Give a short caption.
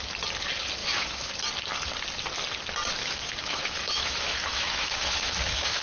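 Pork ribs sizzling in a steel wok, stirred with a metal spatula that clicks and scrapes against the pan.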